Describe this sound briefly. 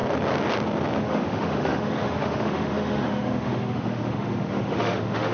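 Yamaha MT-07's parallel-twin engine through an Akrapovic exhaust, running under way with heavy wind noise on the helmet microphone.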